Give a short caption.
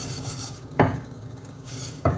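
Millet being stirred into boiling water in a glass pot: a rasping scrape with about five sharp knocks of the spoon against the pot.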